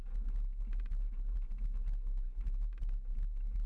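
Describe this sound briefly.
Jeep driving slowly up a rough dirt mountain trail: a steady low rumble of engine and drivetrain, with small scattered knocks from the rough ground.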